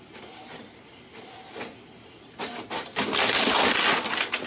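Desktop printer running, with faint regular mechanical strokes. About two and a half seconds in, a loud burst of clattering and rustling lasts for a couple of seconds.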